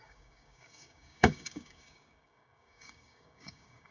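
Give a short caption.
Shovel working a heap of manure and straw.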